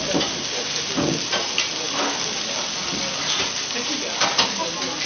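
Tajima beef fillet and vegetables sizzling on a steel teppanyaki griddle, a steady hiss with a few light clicks and scrapes of a knife and carving fork against the steel.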